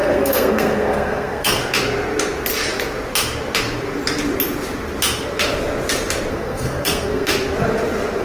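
Sharp metallic clicks from a click-type torque wrench ratcheting and clicking as it tightens bolts on a Toyota 1GR-FE V6 block. There are about fifteen single clicks at uneven spacing, one or two a second.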